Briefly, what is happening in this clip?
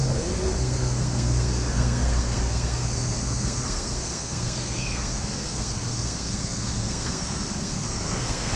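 Street traffic.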